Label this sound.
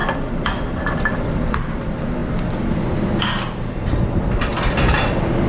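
pans and utensils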